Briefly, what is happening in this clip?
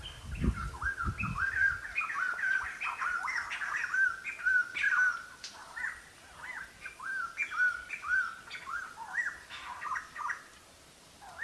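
Birds chirping and calling continuously.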